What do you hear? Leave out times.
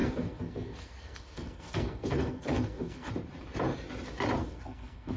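Irregular knocks and clicks of a wooden desk seat being handled and worked on its cast-iron frame bracket.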